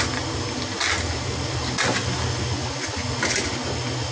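A match struck repeatedly against a matchbox: four short, sharp scrapes about a second apart, the last one fainter and doubled, until it lights.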